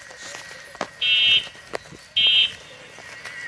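Bell of a pedal cycle rickshaw rung in two short, rattling bursts about a second apart, with a few sharp clicks in between.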